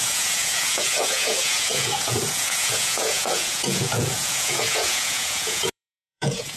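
Chowmein noodles with cabbage and onion sizzling in a hot kadai while a steel spatula stirs and tosses them, scraping and knocking against the pan. The sound cuts out for about half a second near the end.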